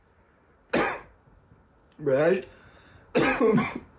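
A man coughing: one sharp cough about a second in, a short voiced throat sound, then a louder run of several coughs near the end.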